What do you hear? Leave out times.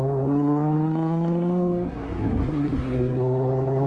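Exhaust note of a Nissan 370Z's 3.7-litre V6, heard right at the tailpipe with Invidia test pipes in place of the catalytic converters, so the exhaust is catless. The car accelerates through the gears several times: the pitch climbs through each gear and drops suddenly at each shift.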